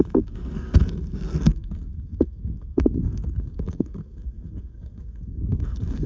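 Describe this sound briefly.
Audio from a camera held underwater in shallow seawater: a muffled low rumble of moving water with irregular sharp clicks and knocks.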